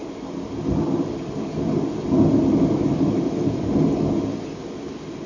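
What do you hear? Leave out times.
Thunder rumbling.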